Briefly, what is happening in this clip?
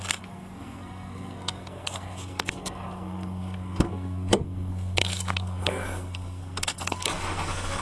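Sharp clicks of door handling and jangling keys.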